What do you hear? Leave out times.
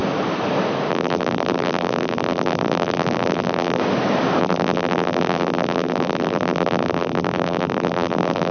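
Ocean surf washing onto a beach at low tide: a steady rush of breaking waves that swells and eases gently, with no single crash standing out.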